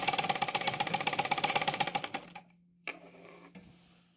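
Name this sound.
sewing machine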